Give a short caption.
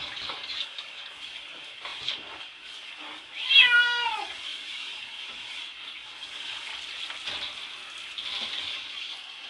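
Domestic cat meowing in a bathtub: four long, falling meows.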